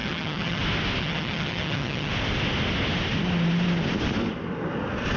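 Nitrous oxide/ethanol liquid-bipropellant rocket engine firing on a static test stand: a loud, steady rush of noise. It drops off about four seconds in, then comes back briefly before falling away again at the end.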